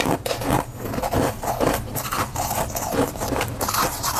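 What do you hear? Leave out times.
Crisp crunching and crackling of soft blue-tinted freezer frost being bitten, chewed and pulled apart by hand, a dense run of small crunches throughout.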